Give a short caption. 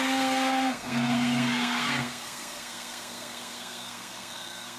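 Doosan MV6030 vertical machining center moving its axes at rapid traverse in a series of back-and-forth moves with brief stops between them.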